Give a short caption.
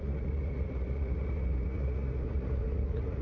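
Suzuki SV650S V-twin motorcycle engine running at a steady cruise, with heavy wind rush on the microphone. The engine note holds steady.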